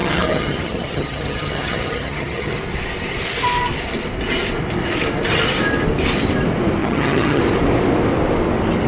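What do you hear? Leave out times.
NJ Transit Comet passenger coaches rolling past close by as the train pulls into the station, steel wheels on rail with a few short high wheel squeals.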